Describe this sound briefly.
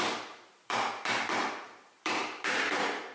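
Mallet striking a dovetailed walnut frame corner to seat the joint: about eight sharp knocks in uneven groups of two or three.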